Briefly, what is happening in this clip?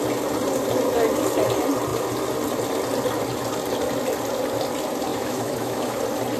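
Toilet-tank fill valve with its cap off, gushing water into the tank against a plastic container held over it, after the water supply has been turned back on to flush the valve out.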